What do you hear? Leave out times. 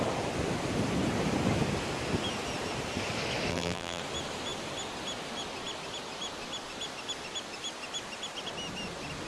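Surf breaking and washing up a beach.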